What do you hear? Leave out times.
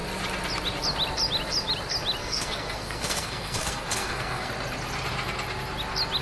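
Layered woodland and war ambience: two runs of quick high falling bird chirps, over a slow gliding tone like a distant siren and a few short bursts of crackling noise.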